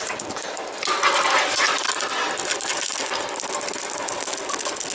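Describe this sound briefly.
Light scattered clicks and rattles of a plastic motor switch box and its wires being handled, as the wires are pulled out through the box to remove it.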